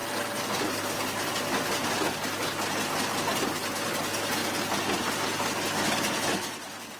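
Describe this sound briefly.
Massey Ferguson tractor pulling a Hesston 4755 large square baler while baling hay: a steady mechanical clatter over engine noise.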